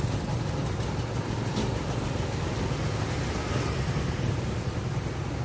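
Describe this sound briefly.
Engines running steadily in light street traffic: a công nông three-wheeled farm truck, typically powered by a single-cylinder diesel, pulling a small excavator, heard from a motorcycle close behind. A continuous low drone.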